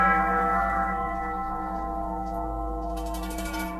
Sound effects > Objects / House appliances
Junkyard Foley and FX Percs (Metal, Clanks, Scrapes, Bangs, Scrap, and Machines) 102
Perc, Dump, Robotic, Clang, Smash, waste, garbage, Robot, rubbish, Metallic, Ambience, Percussion, FX, Junkyard, Metal, tube, scrape